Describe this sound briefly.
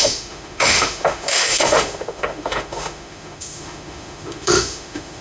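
Metal window regulator being handled and worked out of a car door's inner panel: irregular knocks, clacks and short scrapes of metal against the door's sheet metal.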